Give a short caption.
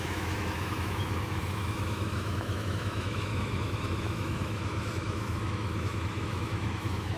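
Combine harvester and tractor running steadily while cutting and carrying wheat: a continuous heavy engine and machinery drone with a deep low hum.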